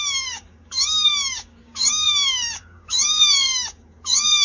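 Young kitten mewing: five short, high-pitched mews about a second apart, each dropping in pitch toward its end.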